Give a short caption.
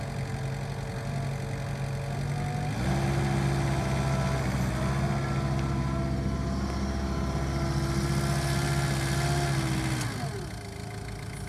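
Diesel engine of an IHI 40JX tracked mini excavator running while the machine is worked.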